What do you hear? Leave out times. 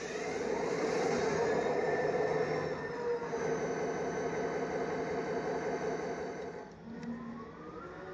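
Diesel-electric locomotive engine revving up.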